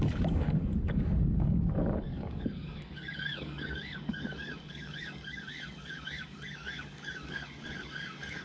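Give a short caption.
Water sloshing and knocks against the kayak.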